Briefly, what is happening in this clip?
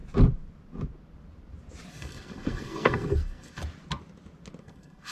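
Scattered knocks, clunks and scraping from an oil drain pan and tools being handled under a car while getting at the oil filter to loosen it.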